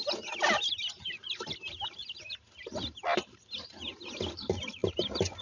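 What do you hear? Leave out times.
Grey francolin chicks cheeping: many short, high calls in quick succession that carry on throughout, with scattered rustles and taps of loose soil.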